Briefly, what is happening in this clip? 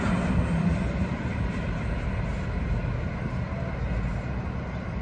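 Low rumble of a freight train receding after its tail end has cleared the crossing.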